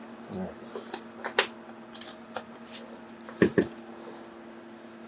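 Hands handling a Dell Latitude laptop's plastic case: a soft thump under half a second in, scattered light clicks and taps, and two sharper clicks close together about three and a half seconds in. A faint steady hum runs underneath.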